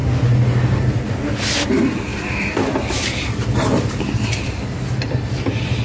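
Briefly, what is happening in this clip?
Hands working the open primary drive of a Royal Enfield cast-iron engine: metal rubbing and scraping on the clutch and chain sprockets, with a few sharp clicks, over a steady low hum.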